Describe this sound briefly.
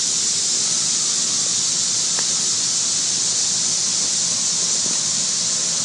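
A steady high hiss with a few faint clicks.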